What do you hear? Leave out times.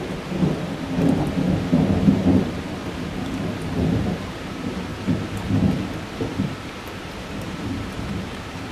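Rolling thunder over steady rain.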